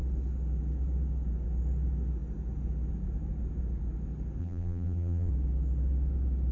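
Car's engine and road noise heard from inside the moving car, a steady low rumble that eases a little about two and a half seconds in and builds again about five and a half seconds in.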